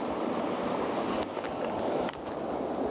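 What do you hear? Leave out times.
Mountain stream rushing over rocks and small cascades in a loud, steady wash of water noise, with a few sharp clicks now and then.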